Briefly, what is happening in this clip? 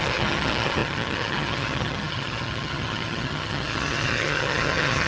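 Jigsaw mounted upside down under a work table, its motor running steadily while spruce cladding boards are fed across the blade to cut rounded corners.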